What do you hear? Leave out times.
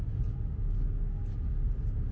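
Tour boat under way on the river: a steady low rumble of engine and water noise, with a few light ticks.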